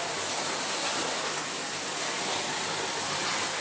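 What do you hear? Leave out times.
Steady rush of water jetting from two pump hoses into a flood test tank and churning against a flood door.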